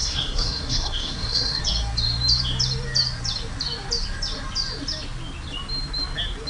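A songbird singing a fast series of repeated down-slurred whistled notes, about three a second, thinning out and growing fainter in the second half. Short, thin, steady high notes come and go behind it.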